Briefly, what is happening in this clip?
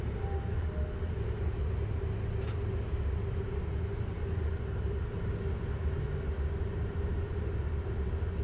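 Steady flight-deck noise of a Learjet 60XR on final approach with gear and flaps down: airflow rumble with a constant engine hum.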